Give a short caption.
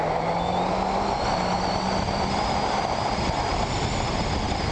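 Honda CBR600RR's inline-four engine running at low revs at walking pace with a couple of small throttle blips.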